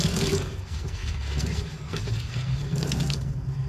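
Tap water running and splashing into a plastic utility sink as a foam air filter is squeezed and rinsed under it, washing soap and petroleum solvent out of the foam. The splashing comes and goes unevenly as the filter is worked.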